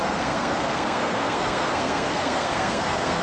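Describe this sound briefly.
Steady, loud roar of heavy storm surf breaking and churning.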